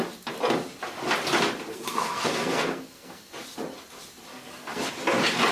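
Car wiring loom being pulled by hand through the body panels: wires and their sheathing scraping and rustling against the sheet metal in several uneven pulls, with a quieter stretch about midway.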